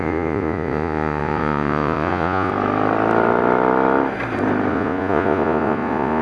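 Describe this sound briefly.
A motor vehicle's engine running under way, its pitch rising and falling as it speeds up and slows.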